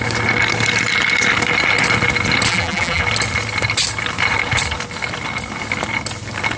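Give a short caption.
A wooden pull-toy train dragged on a string over a concrete sidewalk. Its wooden wheels rattle as it rolls.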